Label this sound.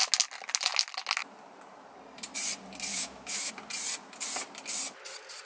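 spray can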